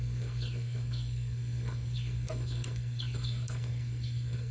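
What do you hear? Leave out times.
Birds chirping in many short, falling chirps over a steady low hum.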